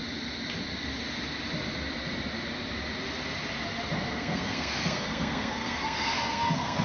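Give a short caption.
London Underground S7 stock trains at a platform. A rising motor whine as a train pulls away.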